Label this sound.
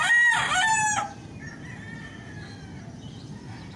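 rooster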